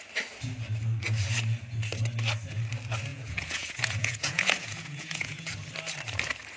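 Bubble wrap crinkling and cardboard and paper rustling as a folded paper invoice is pulled out of a packed parcel, in many short crackles. A low hum runs underneath from about half a second in.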